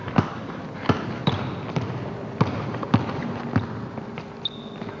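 A basketball being dribbled on a hardwood gym floor during one-on-one play, bouncing about every half second, with two short high squeaks.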